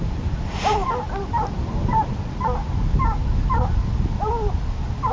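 A pack of scent hounds baying, short arched bays several a second overlapping each other, over a low wind rumble.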